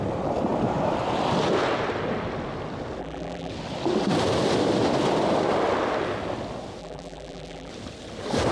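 Small waves breaking on a shingle beach and washing over the pebbles: three surges a few seconds apart, the one about halfway the loudest.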